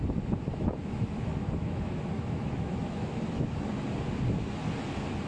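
Strong wind buffeting the microphone over the steady rush of rough seas, with waves breaking and foaming along a cruise ship's hull in a storm.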